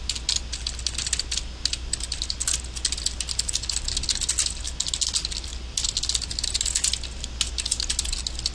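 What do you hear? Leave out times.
Fast typing on a computer keyboard: a steady run of quiet key clicks with brief pauses, over a faint low hum.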